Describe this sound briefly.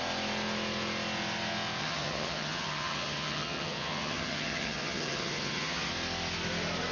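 Electric floor sanding machine running steadily on a hardwood floor, a motor drone over a wide hiss.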